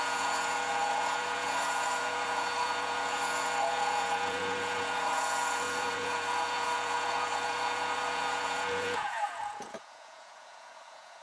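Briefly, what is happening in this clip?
Wood lathe running with a steady motor hum while a gouge cuts a spinning heart-shaped cherry blank, throwing shavings.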